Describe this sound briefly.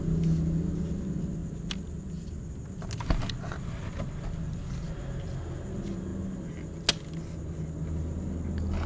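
Kitten growling low and almost without pause while eating fish, guarding its food from the other cat.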